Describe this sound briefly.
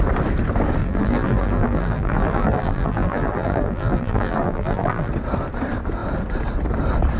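Mountain bike descending a rough trail at speed: tyres rolling over rocks and gravel, with constant rattling and clattering from the bike.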